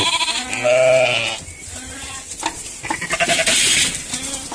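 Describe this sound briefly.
Sheep and lambs bleating, about a dozen separate calls spread out in turn, some lower and some higher, a few with a quavering tremble.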